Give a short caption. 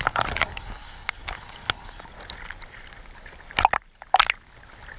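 Underwater sound picked up by a camera moving over a coral reef: water sloshing and swishing, broken by many irregular sharp clicks and crackles.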